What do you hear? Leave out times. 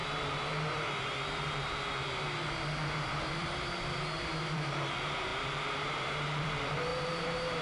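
Syma X5HC quadcopter's four brushed motors and propellers whining in flight, close to the onboard camera's microphone. The pitch falls and climbs back several times as the throttle changes.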